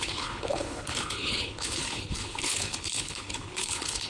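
Paper and plastic toy packaging being handled, with light crinkling and scattered small clicks and taps.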